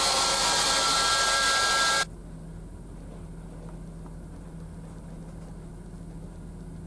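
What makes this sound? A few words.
hair dryer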